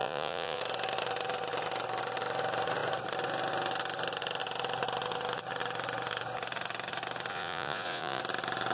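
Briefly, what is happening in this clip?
Scroll saw running with a number 7 blade, cutting a circle out of a 3/4 inch mahogany bowl blank: a steady machine hum with a constant whine.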